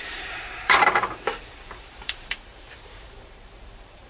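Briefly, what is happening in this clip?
Small metal clicks and clinks from a wire hook and coil spring being worked on a carburetor's throttle linkage.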